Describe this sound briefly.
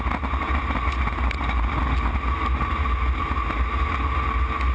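Racing jet boat's engine running steadily at racing speed, heard from inside the open cockpit with rushing wind and water.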